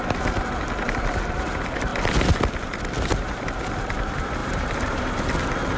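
Sur-Ron electric dirt bike ridden over loose dirt: a steady rush of wind and tyre noise with scattered crackle, a faint electric motor whine, and a louder burst about two seconds in.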